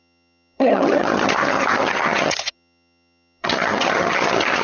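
Audience applauding, a dense patter of many hands clapping. The sound cuts out completely twice, each time for just under a second.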